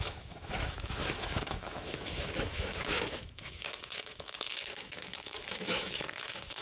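Stiff fabric of a VISM (NcStar) first responder utility bag rustling and crinkling as its flap and back compartment are pulled open and handled by hand, in irregular scrapes that grow busier about halfway through.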